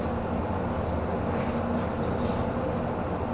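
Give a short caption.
A steady low hum.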